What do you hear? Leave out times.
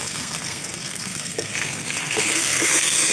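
Diced potatoes with turmeric frying in hot mustard oil in a metal kadai.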